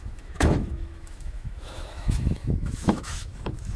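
A car body panel slams shut about half a second in, with a short metallic ring after it. Footsteps follow, then a sharp latch click near three seconds as a car door is opened.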